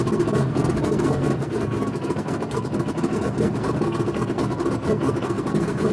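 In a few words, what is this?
diesel engine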